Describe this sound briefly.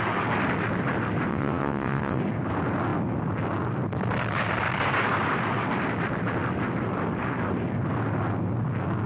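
Deep continuous rumble of a volcanic eruption.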